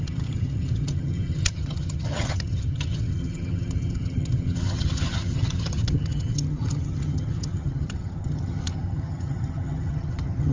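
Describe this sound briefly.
Wood fire crackling.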